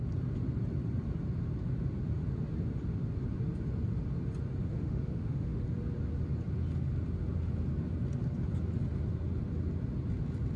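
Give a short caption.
Cabin noise of an Airbus A330 airliner on final approach: a steady, deep rumble of engines and airflow.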